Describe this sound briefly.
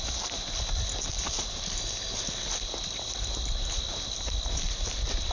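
A steady chorus of crickets chirping, heard as one continuous high-pitched trill.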